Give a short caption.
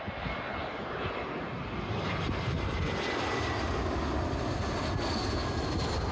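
British Airways Airbus A320-232's twin IAE V2500 turbofan engines passing low overhead on final approach to land, gear down.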